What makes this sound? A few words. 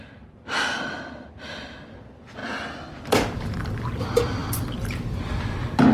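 breathing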